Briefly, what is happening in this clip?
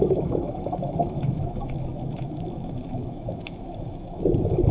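Muffled underwater sound picked up through a camera's waterproof housing.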